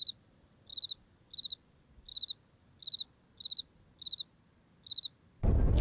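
A cricket chirping: about eight short, trilled chirps at a high pitch, roughly evenly spaced, over near silence. Near the end a loud low rumble cuts in suddenly.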